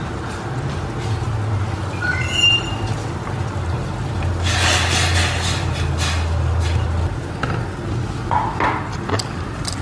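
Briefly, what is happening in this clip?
Kitchen sounds at a steel pot on a gas stove.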